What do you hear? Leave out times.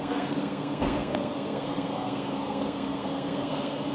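Steady low mechanical hum of indoor room tone, like ventilation or air conditioning.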